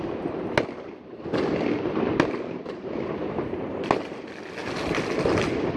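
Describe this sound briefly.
Many consumer fireworks going off at once: rockets and aerial shells bursting overhead in a steady barrage of bangs and crackles, with no break.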